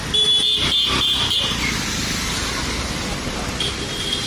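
Street traffic with vehicle engines running. A high, shrill tone sounds about a third of a second in for over a second, and again near the end.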